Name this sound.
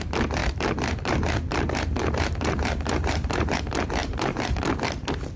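hand fan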